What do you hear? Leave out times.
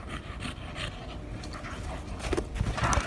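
A dog panting.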